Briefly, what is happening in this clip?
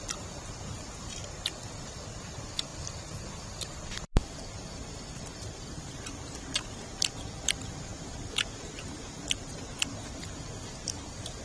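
Small twig campfire crackling.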